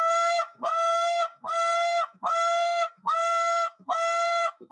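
Short reed goose call blown in a steady series of about seven loud, drawn-out moan notes. Each note is held flat in pitch for about two-thirds of a second, with short breath gaps between them, and is driven with hard, fast air pressure.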